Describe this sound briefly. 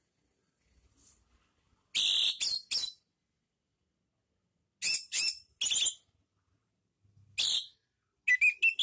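Orange-headed thrush singing in short, loud, high-pitched phrases separated by pauses, about six phrases in all.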